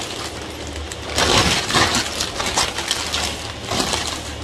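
Rustling and crinkling of parcel packaging being handled and searched through, in short scattered bursts, loudest about one and a half seconds in.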